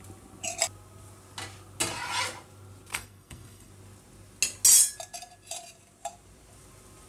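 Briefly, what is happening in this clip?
A metal slotted spatula scrapes and taps against a nonstick frying pan as a paratha is pressed, making a run of clinks and short scrapes.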